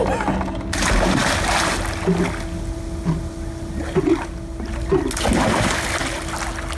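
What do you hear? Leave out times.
Children jumping into a swimming pool.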